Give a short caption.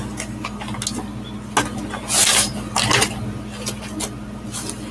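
Clear plastic bag of stick-on lure eyes being handled: scattered crinkles, clicks and taps.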